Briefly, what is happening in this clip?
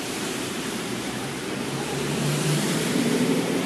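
Street traffic on a wet road: steady tyre hiss from passing cars.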